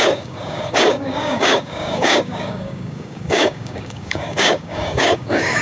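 A dog making short, breathy snorts through its nose, seven in a row a little over half a second apart, with a pause near the middle.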